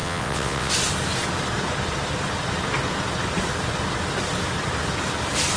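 Diesel engines of parked coaches left idling, a steady low rumble, with a few short hisses of air about a second in and again near the end.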